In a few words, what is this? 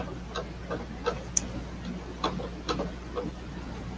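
computer mouse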